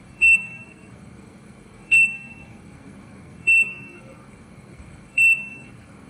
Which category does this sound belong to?
Sound effects > Objects / House appliances